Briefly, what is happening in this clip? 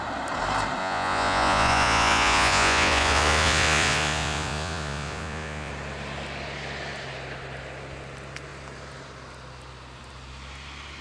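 A motor vehicle passing close by.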